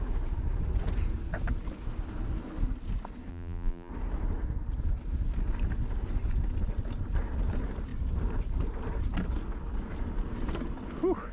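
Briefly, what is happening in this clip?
Hardtail mountain bike ridden down a dirt trail: steady tyre and wind rumble on the microphone, with frequent clatter and knocks from the bike over bumps.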